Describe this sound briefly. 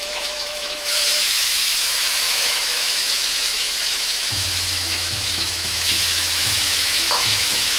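Vegetables sizzling hard in a hot wok with Shaoxing wine and soy sauce, stirred with a metal ladle.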